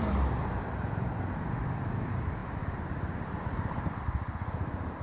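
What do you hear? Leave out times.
Road traffic on a city street.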